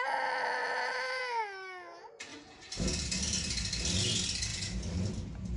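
A long wailing cry, wavering and slowly falling in pitch, for about two seconds. Then, about three seconds in, a car engine starts and keeps running with a steady low rumble: the KITT-replica Pontiac Trans Am's V8 being started in the transporter.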